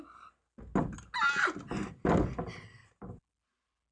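Thumps, knocks and clatter of a metal-framed chair banging about close to the microphone as someone wriggles in it. The sound cuts off abruptly about three and a half seconds in.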